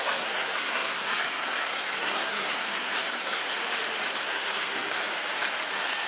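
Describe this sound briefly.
Arena crowd applauding steadily.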